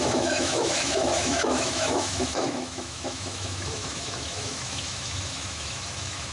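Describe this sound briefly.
Tadka masala frying in desi ghee in a nonstick wok, sizzling steadily, with three spells of a flat spatula stirring and scraping across the pan.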